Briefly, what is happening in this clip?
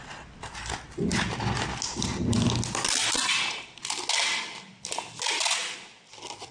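Clear Scotch packing tape being pulled off its roll in a series of short rips and pressed around a cardboard tube, with the crackle of handling the tape and cardboard.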